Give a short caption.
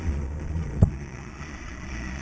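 Wind buffeting the chest-mounted camera's microphone, a rough low rumble that swells and fades.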